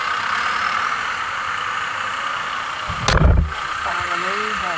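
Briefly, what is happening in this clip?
Busy street traffic in a jam: vehicle engines running.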